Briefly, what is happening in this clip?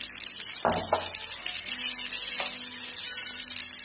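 Penne, cherry tomatoes and garlic sizzling in hot olive oil in a non-stick frying pan, with a steady fine crackle.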